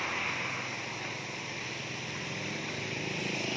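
A motor engine running steadily, getting a little louder near the end.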